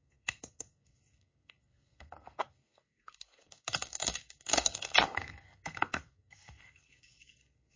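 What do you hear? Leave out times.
Plastic toy food and a plastic cutting board being handled, with scattered clicks, taps and rubs.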